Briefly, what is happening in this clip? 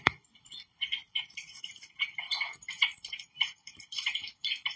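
Birdsong from a bird video playing on a television: a steady run of quick, high chirps and short trilled phrases, one after another.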